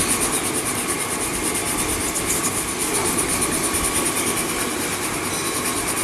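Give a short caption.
Coloured pencil rubbing on paper in faint, continuous shading strokes.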